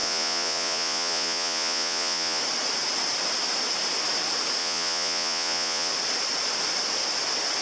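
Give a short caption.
Steady rush of stream water and cascades in a narrow rock gorge, with a strong high hiss.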